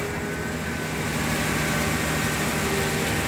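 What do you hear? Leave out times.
Truck-mounted concrete boom pump running.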